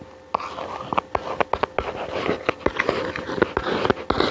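Light taps and clicks on a phone touchscreen as a word is handwritten on it, coming in a quick irregular series.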